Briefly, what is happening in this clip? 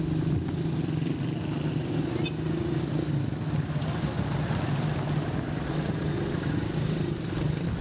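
A vehicle engine running steadily, mixed with people's voices.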